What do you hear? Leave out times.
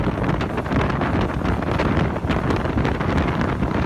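Wind buffeting the microphone from the window of a moving train, over the steady running noise of the train.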